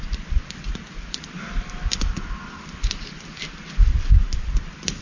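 Small twig campfire crackling, with scattered sharp pops and snaps. A low rumble comes in gusts about four seconds in.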